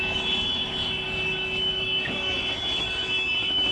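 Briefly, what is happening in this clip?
Eicher 242 tractor's single-cylinder diesel engine running hard under heavy load, pulling a loaded trailer through deep mud. A loud, fast, even chugging.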